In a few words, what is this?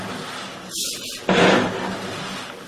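sewer camera cable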